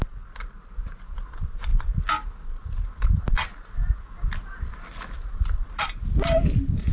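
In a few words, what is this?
trowel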